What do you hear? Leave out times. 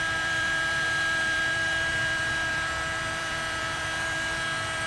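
Electric heat gun running steadily, its fan blowing hot air with an even hum and several held tones. It is heating a circuit board to melt the solder so the components can be scraped off.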